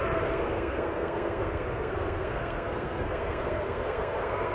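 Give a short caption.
Airbus A321-211 jetliner's twin CFM56-5B turbofans at take-off thrust as it lifts off and climbs out: a steady, even jet noise with a deep low rumble underneath.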